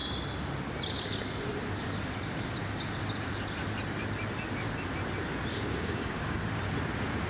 Aufnahme in den Wiesen des Marienburgparks an einem sonnigen, leicht windigem Tag im Frühling 22
soundmap nrw:
social ambiences, topographic field recordings